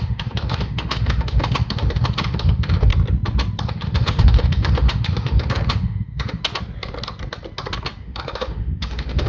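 Typing on a computer keyboard: a fast, dense run of key clicks that thins out to scattered clicks about five and a half seconds in, over a low steady hum.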